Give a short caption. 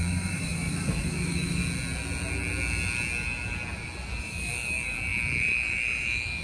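Street traffic with a heavy vehicle's engine running.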